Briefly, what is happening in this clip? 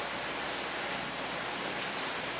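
Steady loud rushing noise of fish processing machinery and conveyor lines, with a low hum underneath and an occasional faint knock.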